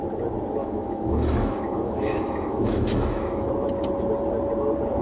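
Steady road and engine noise heard inside a moving car's cabin, with two dull thumps about a second and a half apart.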